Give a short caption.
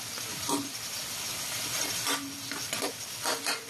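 Chicken and pork pieces sizzling in hot oil in a wok.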